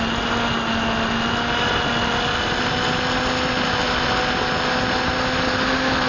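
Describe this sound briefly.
Bixler v1.1 RC plane's electric pusher motor and propeller running in flight, heard from the onboard camera as a steady drone over a rush of air. Its pitch dips and rises slightly a few times.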